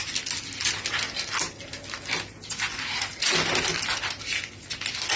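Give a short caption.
Baking paper rustling and crinkling in short, irregular bursts as a sheet of puff pastry is unrolled from its paper and smoothed flat.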